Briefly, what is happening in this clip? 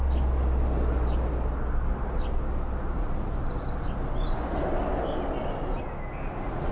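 Outdoor ambience: small birds chirping in short high calls over a steady low rumble and hiss of road traffic.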